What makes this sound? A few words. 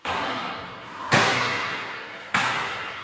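ball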